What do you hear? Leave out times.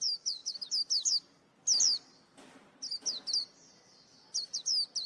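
Japanese white-eye singing in phrases of rapid, high twittering notes.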